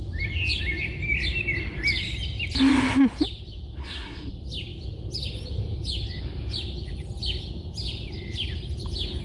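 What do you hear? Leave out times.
Songbirds singing: quick trills early on.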